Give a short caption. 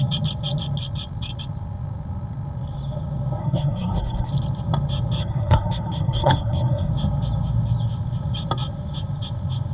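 Great tit at a nest box: runs of rapid, sharp clicking and scratching in bursts, over a steady low hum.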